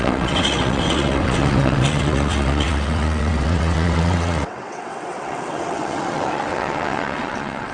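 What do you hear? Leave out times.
Heavy-haulage truck's diesel engine running as it hauls a loaded low loader over the crossing.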